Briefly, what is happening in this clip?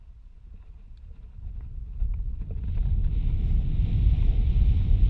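Mountain bike riding down a dirt trail: tyres rolling over the ground and wind buffeting the microphone, with light clicks and rattles.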